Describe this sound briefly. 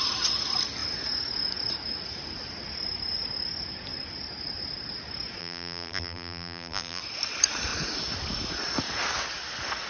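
Insects, likely crickets, keep up a steady high-pitched trill. A handful of sharp clicks.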